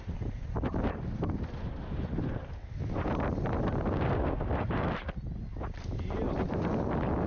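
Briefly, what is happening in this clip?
Loud wind buffeting a helmet camera's microphone as a mountain bike descends a dirt and gravel trail at speed, with the rush of riding noise rising and falling and dipping briefly a few times.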